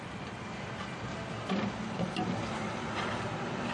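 A show-jumping horse going over a fence, with three sharp knocks close together about two seconds in, the first the loudest, and a fainter one after.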